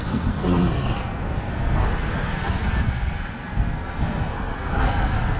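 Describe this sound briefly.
A steady low rumble of traffic going by, with wind against the microphone.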